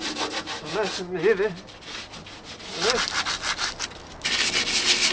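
Green abrasive scouring pad scrubbed quickly back and forth over the painted steel of a narrowboat's stern deck, keying the old paint so the undercoat primer will stick. Rasping strokes, loudest near the end.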